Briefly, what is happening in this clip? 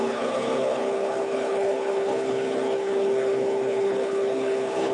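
Experimental electric guitar drone played through effects and looping gear: a dense, steady wall of several held tones with a hiss of noise above, sustained without a break.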